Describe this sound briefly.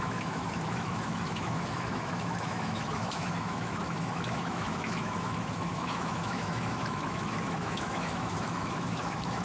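Clear stream babbling steadily, with water trickling and splashing off the paddles of a turning wooden water wheel.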